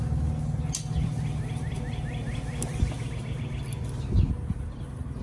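Honey bees humming steadily in an open hive. A sharp click about half a second in and a couple of dull knocks near the end come from a knife working at the queen cage.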